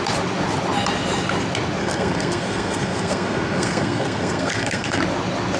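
Hard plastic glasses case being handled and opened, with a sharp click near the start and a quick cluster of clicks about five seconds in, over a steady low hum.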